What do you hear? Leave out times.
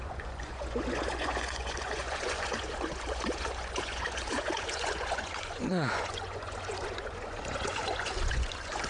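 River current rushing and lapping around a wading angler's legs, with splashing as a hooked trout thrashes at the surface beside the landing net before it is netted.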